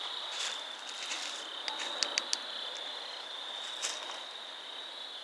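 Night insects trilling steadily as a continuous high chorus, with a few faint clicks and rustles of handling.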